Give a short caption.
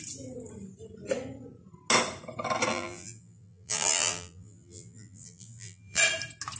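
Raw chicken pieces slid from a plate into a metal pot of water, with a few splashes and sharp clinks of metal on the pot.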